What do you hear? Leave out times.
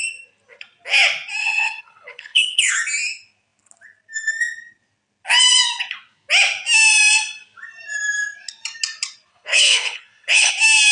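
Indian ringneck parakeet talking in a high, squeaky mimicked voice.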